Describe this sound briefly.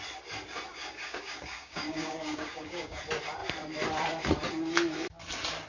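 Repeated scraping strokes from hand work on a building site, with faint voices in the background.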